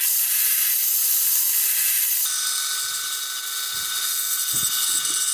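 Small benchtop table saw running and cutting wood: a loud, high-pitched hissing cut that settles into a steadier whine about two and a half seconds in.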